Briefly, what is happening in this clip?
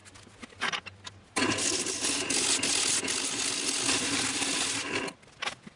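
A gouge cutting a spinning pine bowl blank on a wood lathe, in three long cuts separated by quieter pauses. Each cut is a steady rushing scrape with a faint hum under it, and there are a few light clicks in the gaps.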